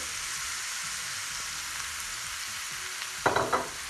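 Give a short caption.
Thin slices of frozen beef sizzling steadily in hot butter in a pot as they are stirred with a wooden spoon.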